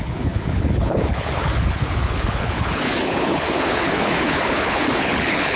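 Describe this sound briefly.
Ocean surf breaking and washing up the sand in repeated swells, with wind buffeting the microphone.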